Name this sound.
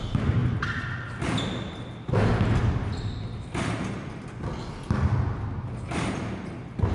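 basketball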